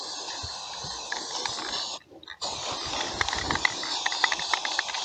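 Aerosol spray-paint can hissing quietly as paint is sprayed onto a steel tractor fuel tank. The hiss breaks off briefly a little over one and a half seconds in, and a run of faint quick clicks follows in the middle.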